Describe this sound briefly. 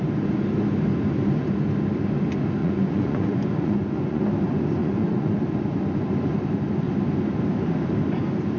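Steady cabin noise of a Boeing 787-8 in flight: the engines and the air rushing past the fuselage, heard inside the cabin as a constant deep rush with a steady low hum.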